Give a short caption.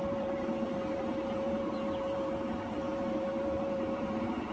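A steady mid-pitched hum over a faint even hiss, holding one pitch throughout: background room tone.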